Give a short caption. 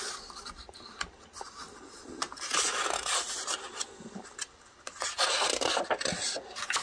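Pages of a paper instruction booklet being turned and handled: faint, intermittent paper rustles, about six spread out, with a few small clicks.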